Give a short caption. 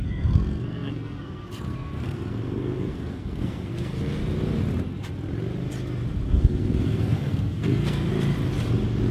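Harley-Davidson police motorcycles' V-twin engines running at low speed, the revs rising and falling as the riders weave through tight cone turns.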